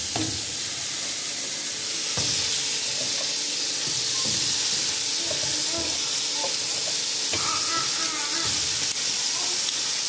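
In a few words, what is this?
frying food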